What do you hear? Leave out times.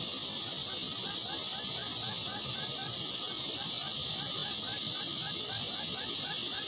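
A steady, high-pitched hiss.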